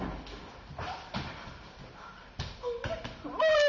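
Running footsteps and thuds on a concrete floor, then near the end a girl's loud squeal, rising in pitch, right at the microphone.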